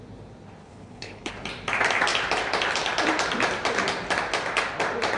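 Small audience applauding with distinct individual claps, starting about a second in and building up around one and a half seconds in.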